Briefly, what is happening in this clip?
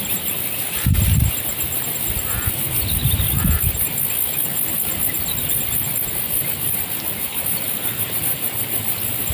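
Rural swamp ambience: insects buzzing steadily at a high pitch.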